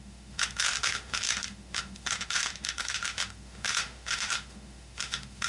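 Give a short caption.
A non-magnetic GTS3 3x3 speedcube being turned fast in a timed solve: rapid runs of plastic clicking and clacking with short pauses between them, the puzzle kind of loud.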